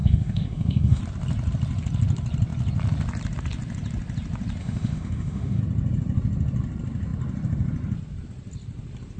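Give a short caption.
Water poured from a kettle onto coffee grounds in a woven bamboo filter basket.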